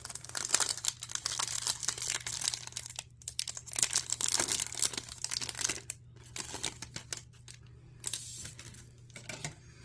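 Foil wrapper of a Garbage Pail Kids Chrome trading-card pack crinkling as it is torn open and the cards are slid out, in several bursts of crackling.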